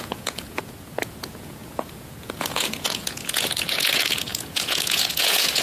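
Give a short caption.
Clear plastic bag holding a wax melt crinkling as it is handled and opened.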